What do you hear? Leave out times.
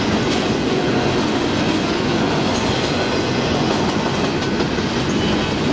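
Double-stack intermodal freight train's well cars rolling past: a steady, loud rumble and rattle of steel wheels on rail, with occasional sharp clicks and a faint high wheel squeal at times.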